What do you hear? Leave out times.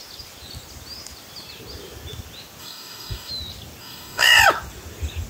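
A crow cawing.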